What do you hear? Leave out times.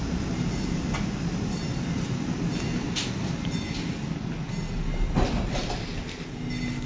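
Electric tram approaching at low speed and drawing in alongside the platform, its running noise on the rails and its motor hum growing steadily louder as it comes close.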